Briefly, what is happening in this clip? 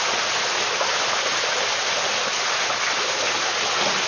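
Small forest waterfall and stream rushing steadily, a constant hiss of falling water.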